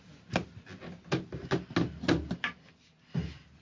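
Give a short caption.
Hands and tools working on the hoses and exhaust mixing elbow of a Yanmar 4JH45 marine diesel with the engine stopped: a string of sharp knocks and clicks of hard parts.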